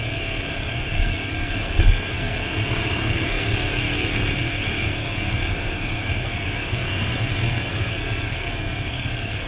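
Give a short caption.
CSC RX3 Cyclone's 250 cc single-cylinder engine running steadily as the motorcycle is ridden along a dirt road, heard from a helmet chin mount.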